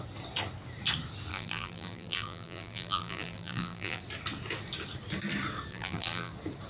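Eating sounds up close: scattered wet clicks and smacks of chewing and of fingers mixing rice with thin chicken curry, with one louder slurp about five and a half seconds in as fingers are sucked at the mouth.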